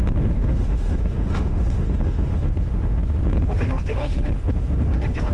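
Wind buffeting the microphone: a loud, steady low rumble, with a man's voice heard faintly through it about three and a half seconds in.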